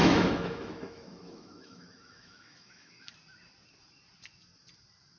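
A ball firecracker explodes with a single loud bang about a third of half a second in, its echo dying away over a second or so.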